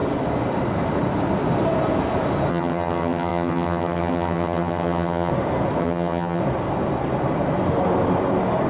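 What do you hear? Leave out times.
Stadler Flirt III electric multiple unit pulling out of an underground station and running past.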